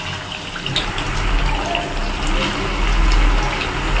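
Garelu (rice-flour and broad bean fritters) deep-frying in hot oil: a steady sizzle dotted with small crackles, over a low rumble that grows a little louder after about a second.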